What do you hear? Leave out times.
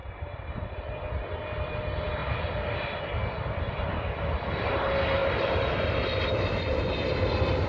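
Boeing 777-300ER's GE90 turbofan engines on final approach: a high fan whine builds into a loud jet roar as the airliner comes close, with a tone that drops in pitch as it passes. A lower steady engine rumble carries on after it goes by and lands.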